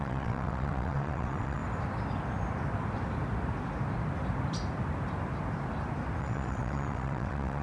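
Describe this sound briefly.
Small backyard birds chirping, short high chirps scattered throughout, over a steady low background hiss.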